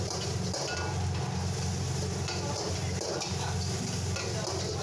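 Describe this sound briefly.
Steel ladle stirring and scraping chopped onion, garlic and ginger frying in hot oil in a wok, with a steady sizzle and many scattered clicks of the ladle against the pan. A low steady hum runs underneath.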